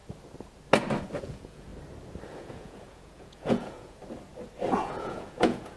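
A plastic coolant tub being handled and shifted about, giving four short knocks and clunks: one about half a second in, one about three and a half seconds in, and two close together near the end, with some scraping between them.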